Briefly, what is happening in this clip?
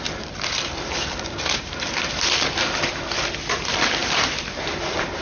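Rustling of a cloth or towel and clothing being handled.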